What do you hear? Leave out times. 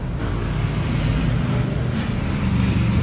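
Road traffic running steadily close by.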